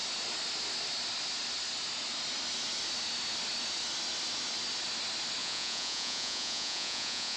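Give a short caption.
Pressure washer jet spraying water onto a car's body panels while it is rinsed: a loud, steady hiss.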